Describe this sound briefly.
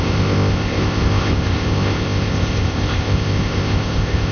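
A knife splitting and shaving thin wooden kindling sticks, heard as scattered sharp clicks and cracks over a loud, steady low rumble of outdoor background noise.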